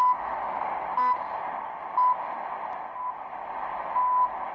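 Top-of-the-hour time signal pips from Radio New Zealand International heard over shortwave through a Degen DE1103 receiver's speaker: four short high beeps a second apart, then a longer beep about four seconds in, marking the hour. A steady shortwave hiss runs under them.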